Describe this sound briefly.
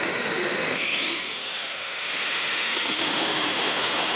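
Angle grinder with an oversized, unguarded disc grinding down a spinning steel shaft.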